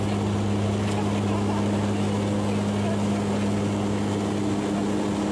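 Airliner cabin noise while taxiing: the engines and aircraft systems make a steady low hum that holds level throughout, heard from inside the cabin.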